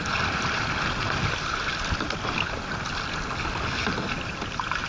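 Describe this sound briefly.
Kayak paddle strokes, the double blades dipping and splashing in the water, with water washing along the hull and a few sharp clicks.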